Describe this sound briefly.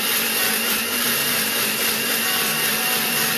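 Panasonic countertop blender switched on.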